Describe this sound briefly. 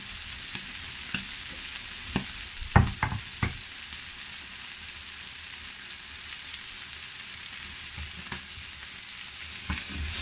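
Beef steaks frying in hot fat in a pan, with a steady sizzle.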